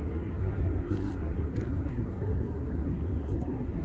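Steady low outdoor rumble, a mix of wind on the microphone and distant city traffic, with a few faint clicks about one and three seconds in.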